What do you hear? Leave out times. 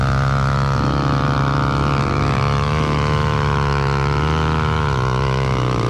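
Small pit bike engine running at steady high revs.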